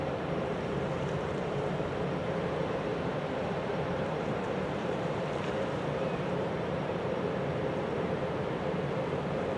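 Steady engine drone with a constant hum, unchanging throughout.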